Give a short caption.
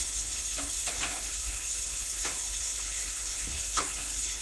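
Kitchen tap running steadily into a sink.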